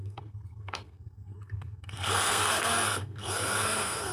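Drill-driver with a hex bit backing out the base-plate bolts of a Black & Decker detail sander, running in two bursts of about a second each from about two seconds in, its motor pitch rising and falling as the trigger is squeezed and eased. A small click about a second in.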